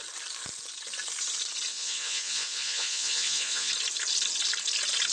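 Sliced garlic sizzling in hot cooking oil in a metal pot, a steady hiss with small pops, growing slightly louder, while a metal spoon stirs it.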